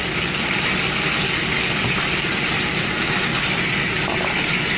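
Steady sizzling hiss of chicken frying in a pan, with a couple of faint clicks.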